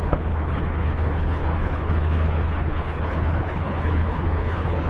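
Steady low outdoor rumble with an even hiss over it, unchanging throughout, with no distinct events.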